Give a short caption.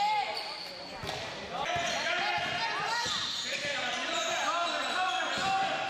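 Basketball game in play: a ball bouncing on the court among players' calls and shouts, echoing in a large hall.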